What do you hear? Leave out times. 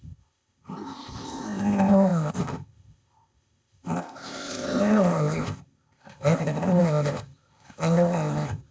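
Male lion roaring: a few long roars that fall in pitch.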